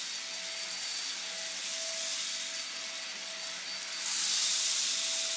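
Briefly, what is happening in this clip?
Dyson DC50 Animal upright ball vacuum cleaner: two short clicks.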